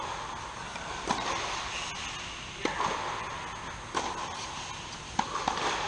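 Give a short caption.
Tennis balls being struck and bouncing during a baseline rally on a hard court.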